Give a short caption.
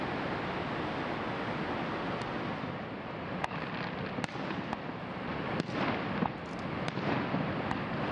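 Fireworks display.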